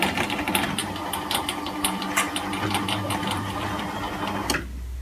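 MHouse GD0C garage door opener motor running as it raises a sectional door, a steady hum with a stream of clicks. It cuts off suddenly about four and a half seconds in as the door stops at its programmed one-metre partial opening.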